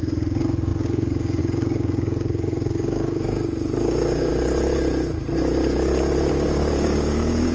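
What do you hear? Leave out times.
Sport quad ATV engine running under throttle, loud and steady.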